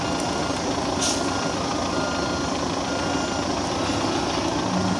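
Heavy diesel truck engine running steadily, with the repeated tones of a reversing beeper and a short hiss about a second in.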